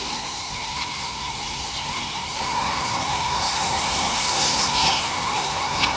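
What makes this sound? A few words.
hiss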